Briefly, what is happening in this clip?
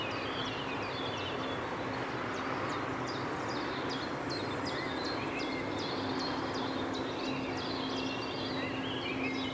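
Outdoor ambience of small birds chirping and trilling steadily, over a faint steady low hum.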